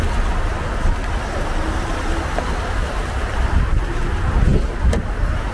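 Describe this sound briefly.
Wind buffeting the microphone in a low, uneven rumble, with a couple of faint clicks.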